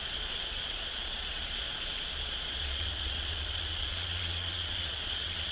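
Steady, high-pitched chirring of night insects. A low rumble sits beneath it and grows stronger about halfway through.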